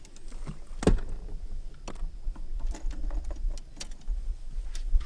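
Clicks and knocks of someone moving about and handling gear on a bass boat's deck, over a steady low rumble, with one louder knock about a second in.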